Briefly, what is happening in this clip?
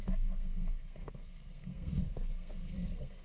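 Water rushing and splashing against a Jackson Kayak Coosa HD fishing kayak's hull as it is paddled through a shallow riffle, with quick knocks and splashes from the paddle strokes.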